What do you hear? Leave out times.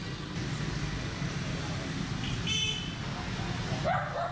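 Street traffic of passing motorbikes, a steady low engine rumble.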